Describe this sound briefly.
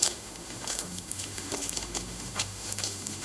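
A person eating chicken wings in sweet-and-sour sauce: biting into the meat and chewing, with many short, irregular clicks and smacks of the mouth.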